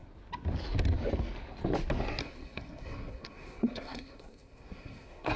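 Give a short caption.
Irregular knocks, bumps and small rattles from handling things in a fishing kayak.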